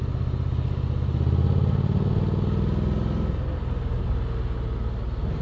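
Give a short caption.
Honda X-ADV 750's parallel-twin engine running under way.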